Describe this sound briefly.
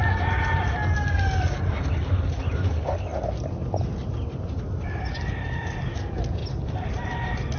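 A rooster crowing several times, each call long and slightly falling in pitch, over a steady low hum.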